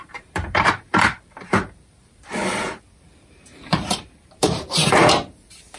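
Plastic fan housing handled on a metal workbench: several sharp knocks and clicks, a short scrape, then a louder, longer scrape a little before the end as a cordless drill is picked up.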